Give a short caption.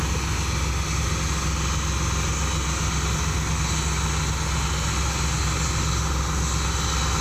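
Heavy-haul prime mover's diesel engine running with a steady low rumble as it slowly tows a multi-axle trailer carrying a train car.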